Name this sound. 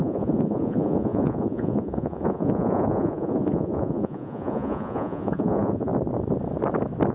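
wind noise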